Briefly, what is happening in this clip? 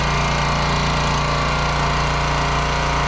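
Small gas engine of a 22-ton hydraulic log splitter running steadily, driving the hydraulic pump while the ram is cycled on the rebuilt cylinder.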